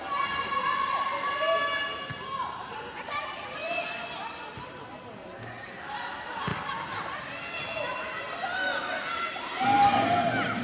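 Live futsal play on an indoor court: the ball is kicked and bounces on the hard floor with sharp knocks, and players' shoes squeak, with voices echoing in the hall. It gets busier and louder near the end.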